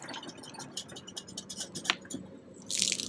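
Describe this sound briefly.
Avalon Bay EcoSpin hand-pumped spin dryer spinning laundry: a fast run of clicks from the pumped plunger and spinning basket, thinning out and fading as the basket coasts down.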